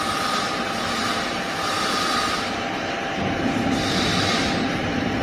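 Automatic chapati/roti making machine running at its baking oven: a steady mechanical running noise with a constant high whine and a hiss that swells and fades every second or two.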